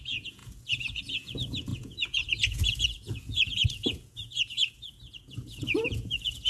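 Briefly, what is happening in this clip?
A brood of ten-day-old chicks peeping nonstop: many short, high, falling cheeps overlapping one another, with a few soft knocks and rustles close by.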